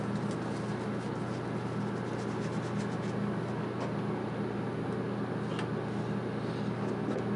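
Steady low hum over a faint hiss, with a few faint clicks.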